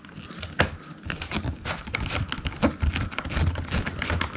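Small screws being driven by hand into a plastic caravan blind frame with a stubby star-bit screwdriver: irregular light clicks, taps and scrapes of the bit, screws and handled plastic.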